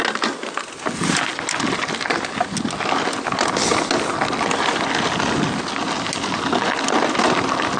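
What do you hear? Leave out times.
Rough, rumbling noise of movement over an uneven path, with many sharp clicks and knocks and rattles, picked up close to the microphone.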